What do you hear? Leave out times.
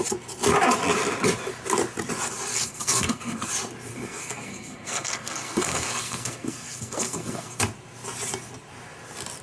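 Cardboard diaper box being scratched, patted and rubbed by a baby's hands: scattered taps and scrapes.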